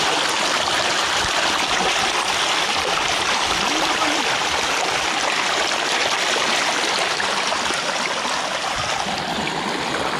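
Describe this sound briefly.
Fast water rushing and splashing down a narrow field channel onto a mesh net fish trap, a steady gushing flow.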